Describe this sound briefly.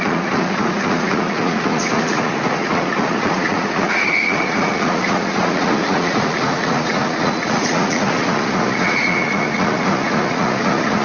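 A stator and rotor lamination stamping line running: a punch press striking in a rapid, even rhythm as a gear feeder and S-type straightener draw steel strip from the coil.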